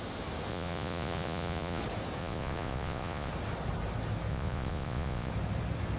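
Grain auger running: a steady hiss with a low hum underneath, starting suddenly just after the beginning.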